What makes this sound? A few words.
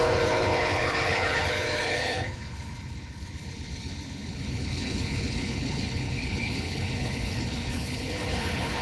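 freight train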